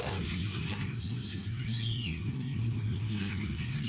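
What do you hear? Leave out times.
Outdoor field ambience.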